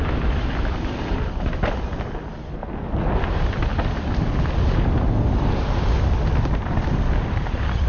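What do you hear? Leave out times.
Trek Slash mountain bike descending a bike-park trail fast: wind buffeting the microphone and knobby tyres running over dirt, with frequent knocks and rattles from the bike.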